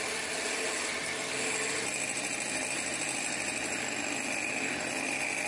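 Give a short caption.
Electric hand mixer running steadily, its twin wire beaters whisking egg whites in a glass bowl.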